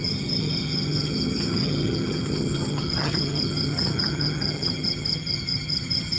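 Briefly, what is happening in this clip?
Chorus of chirping insects: several steady, pulsing high-pitched songs layered at different pitches, with a few faint clicks.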